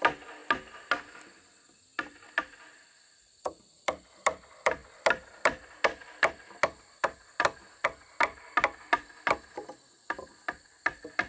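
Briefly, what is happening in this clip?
Wood chisel being struck again and again, chopping into a log.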